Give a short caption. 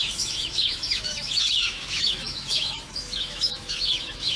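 Small birds chirping in a dense, continuous chatter of rapid short high calls, with brief lulls.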